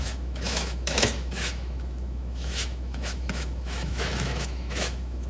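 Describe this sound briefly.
Pastry brush dabbing and stroking melted butter over the crust of baked French bread loaves: soft, irregular brushing and rubbing sounds, each brief, over a faint low hum.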